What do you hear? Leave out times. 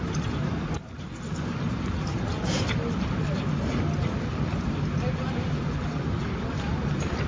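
Steady city street noise.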